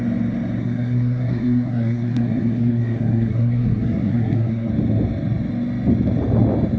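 Husqvarna ride-on mower running steadily under load as it cuts, its engine and blades making a low steady hum. A crackling noise joins near the end.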